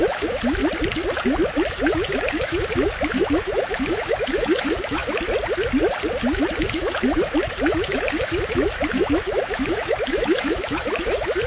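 Water bubbling and gurgling steadily, as from an aquarium's aerator: a dense, unbroken run of short rising blips with a hiss above them.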